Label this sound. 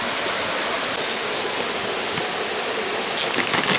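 campfire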